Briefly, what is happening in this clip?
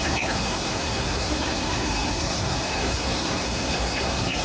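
Steady rush of a small waterfall splashing into a pond.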